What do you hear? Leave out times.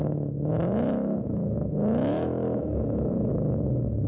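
Ford Mustang 5.0-litre V8 revved repeatedly through a true dual cat-back exhaust. There are about a dozen quick rises and falls in pitch, and the higher revs climb past 6,000 rpm.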